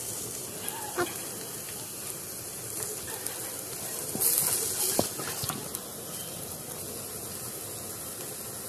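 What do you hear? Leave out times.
Sea-shell meat sizzling as it fries in a metal pan, stirred with a slotted steel spatula that scrapes and clinks against the pan a few times.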